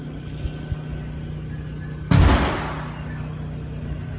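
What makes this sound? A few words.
thump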